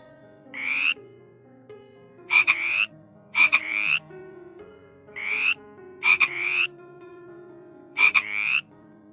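Frog croaking over and over in short upward-sweeping calls, about one a second and sometimes two in quick succession, some opening with a sharp click.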